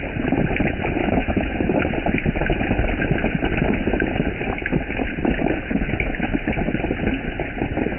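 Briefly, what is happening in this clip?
Steady rain falling on a lake surface: a dense, irregular patter of many small drops plinking into the water.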